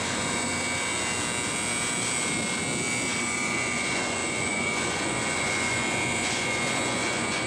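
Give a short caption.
Crane machinery running steadily: a constant loud mechanical drone with a steady high-pitched whine over it.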